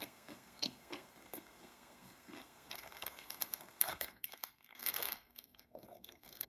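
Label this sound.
chewing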